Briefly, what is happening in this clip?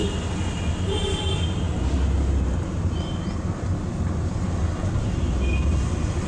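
Road traffic with vehicle horns: several short horn toots scattered through, over a steady low vehicle rumble.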